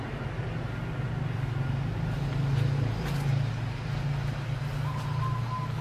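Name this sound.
vehicle engine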